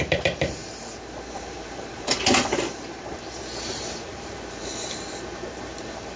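A rapid, even series of taps, about seven a second, that stops about half a second in. A single short knock follows about two seconds in, then quiet kitchen room tone.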